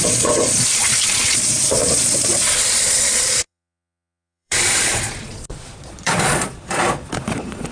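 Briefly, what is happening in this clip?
Kitchen tap running water into a metal pot of cut squash pieces.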